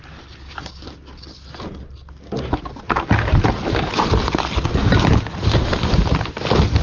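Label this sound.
rummaging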